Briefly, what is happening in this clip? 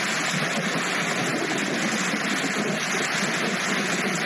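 Steady road noise inside a moving car in the rain: a hiss of tyres on the wet road and falling rain over a low engine hum.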